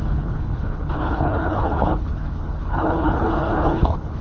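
Engine and road noise from a vehicle being driven: a steady low rumble, with a higher engine note that comes and goes about every second. There is a sharp click about three and a half seconds in.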